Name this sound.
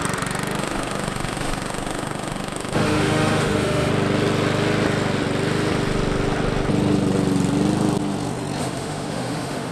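lawn mower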